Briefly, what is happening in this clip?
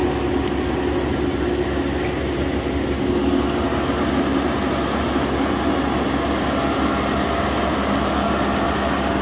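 Groundnut thresher running steadily through the harvest, a continuous machine hum and rattle as peanut pods are threshed from the vines.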